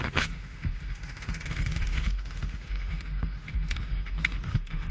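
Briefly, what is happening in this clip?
Low, steady rumble of motorcycles idling in a group.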